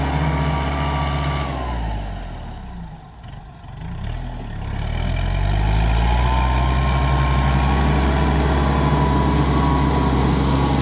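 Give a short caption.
Diesel tractor engine running hard while pulling a disc harrow through dry soil.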